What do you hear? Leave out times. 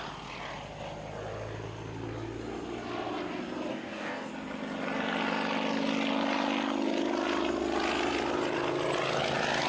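Pitts Model 12 aerobatic biplane's nine-cylinder radial engine and propeller running hard during a pass.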